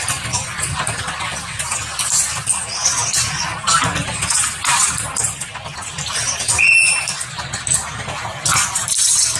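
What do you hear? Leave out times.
Scattered rustles and small clicks of macaques moving and handling each other among weeds and dry leaf litter.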